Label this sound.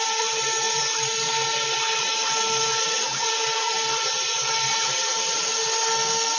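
CNC router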